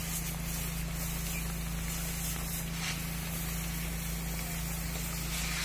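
Pressurised liquid hissing from a long fibre spray pole (fiber dhoti) spraying arecanut palms, over a steady low hum. The spray swells louder about five and a half seconds in.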